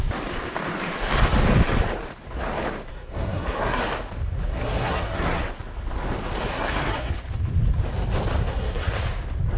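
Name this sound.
skiing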